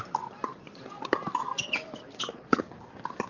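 Many irregular sharp pops of pickleball paddles striking balls, several to the second with no steady rhythm.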